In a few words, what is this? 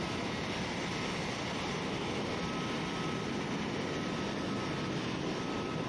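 jet engine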